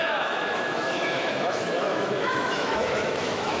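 Spectators shouting and cheering in a large, echoing sports hall as the kickboxing round gets under way.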